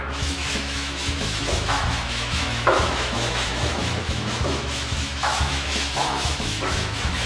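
Hand sandpaper rubbing over a dried wall-putty surface in quick, repeated back-and-forth strokes, a continuous scratchy scraping.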